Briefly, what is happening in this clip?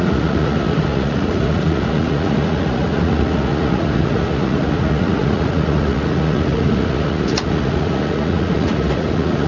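Cab of an SNCF BB 27300 electric locomotive running at speed: a steady low rumble of wheels on rail with a thin steady whine over it. A few brief sharp clicks cut through it.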